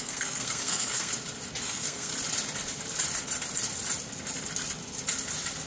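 Empty wire shopping cart pushed across a hard store floor: the wheels rolling and the basket rattling continuously, with many small irregular clicks.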